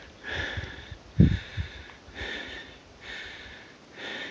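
A person breathing hard after walking uphill, with about one breath a second close to the microphone. A low bump about a second in is the hand-held camera being handled.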